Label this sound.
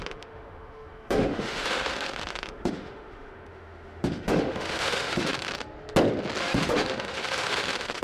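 fireworks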